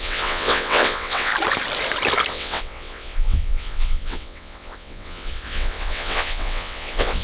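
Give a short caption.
Water trickling and splashing in irregular sloshes.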